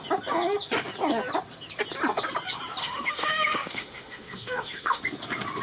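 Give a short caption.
A flock of chickens, hens and roosters, clucking as they feed, with many short sharp taps in between.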